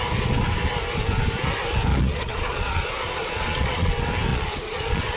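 Mountain bike riding over a grassy dirt track: wind buffeting the microphone and the tyres rumbling, with a steady hum underneath and a few light clicks from the bike.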